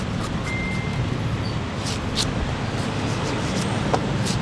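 Steady rumble of road traffic passing a street stall, with a few faint light clicks and taps over it.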